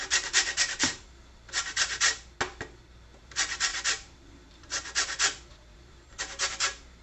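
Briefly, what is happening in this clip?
A lime rubbed against a stainless steel box grater to zest its peel: about seven bursts of quick rasping strokes with short pauses between them.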